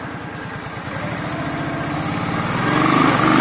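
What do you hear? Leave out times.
An engine runs steadily throughout.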